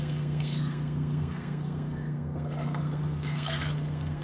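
Wooden spatula scraping a knob of butter around a non-stick frying pan as the butter melts, with a few strokes near the start and again near the end, over a steady low hum.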